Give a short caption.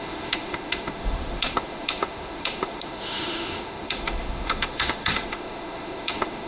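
Light clicks of the Dahua NKB1000 network keyboard's keypad buttons being pressed one after another to type in a password, irregularly spaced, sometimes several in quick succession.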